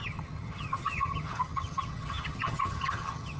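Chickens clucking: a series of short, separate clucks over a couple of seconds, with faint high chirps.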